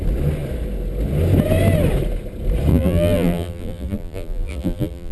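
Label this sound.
car engine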